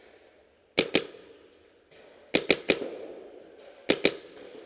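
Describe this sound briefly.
Paintball marker firing close by in rapid strings.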